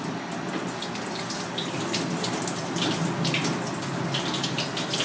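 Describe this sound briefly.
Tap water running into a stainless steel sink, with many short scraping clicks as a metal tool is worked against a piece of fish under the stream.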